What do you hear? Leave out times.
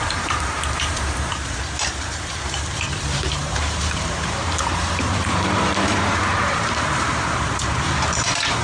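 Cutlery clicking and tapping on a plate as grilled meat is cut, with light chewing, over a low steady hum.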